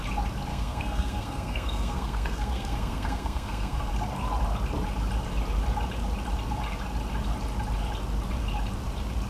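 Water trickling and dripping over a steady low hum.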